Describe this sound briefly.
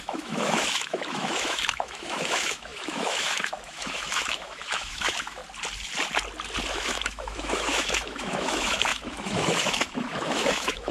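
Rubber boots wading through shallow muddy floodwater: a steady rhythm of splashing, sloshing steps.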